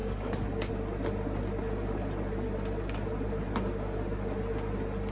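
Steady mechanical hum with a thin constant tone running through it, and a few faint clicks.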